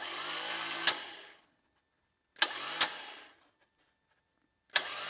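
Stock Bosch Porsche 911 starter motor run three times on a test stand, free-spinning with no engine, its Bendix gear thrown out against a block of wood. Each run opens with a sharp solenoid click, the motor whirs up in pitch, a second click comes about a second later, and the whir dies away.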